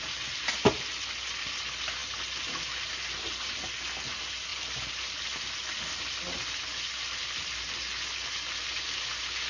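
A pot of soup simmering on a gas burner, a steady sizzling hiss, while it is ladled out. A ladle clinks once against the stainless steel pot about half a second in, with a few lighter knocks later. The hiss cuts off abruptly near the end.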